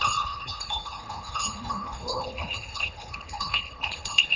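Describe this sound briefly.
Cattle wearing cowbells.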